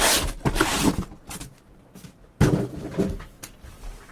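Corrugated cardboard case scraping and rustling as it is slid up off a stack of shrink-wrapped hobby boxes, loudest in the first second, with a bump about two and a half seconds in.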